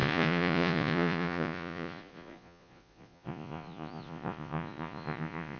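Goods wagons rolling past close by with a dense rattle of wheels on rail joints, fading away after about two seconds. Then, after a sudden cut, an oil-fired steam locomotive hauling a goods train, its exhaust beating in a quick, even rhythm, with two short high chirps.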